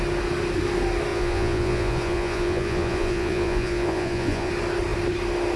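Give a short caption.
Engine of a motorised outrigger boat running steadily under way: a constant drone with one steady humming pitch, over a rush of wind and water.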